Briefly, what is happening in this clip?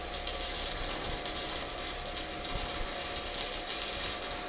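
Stick (MMA) arc welding with a 2 mm electrode on a Daniu MINI MMA-200 inverter welder, running a vertical-up bead.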